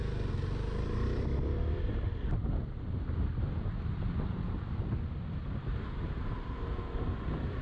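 Single-cylinder adventure motorcycle riding on. Its engine note shows clearly for the first two seconds, then sinks into a steady rush of wind and road noise.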